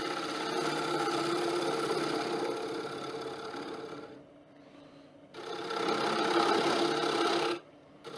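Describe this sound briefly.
Carbide-tipped hollowing tool scraping the inside of a spinning wooden bowl on a wood lathe, taking off shavings with a rasping hiss.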